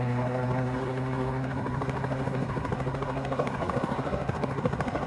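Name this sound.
engine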